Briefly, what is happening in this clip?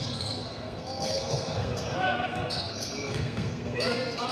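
Basketball being dribbled on a hardwood gym floor, its bounces echoing in a large hall, with players and spectators calling out indistinctly throughout.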